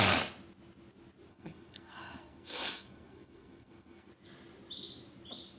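A woman's loud sharp breath bursts through the nose and mouth, one right at the start and another nearly two and a half seconds in, with fainter sniffs between. She is tickling her nose with a cloth to bring on a sneeze, and no full sneeze comes.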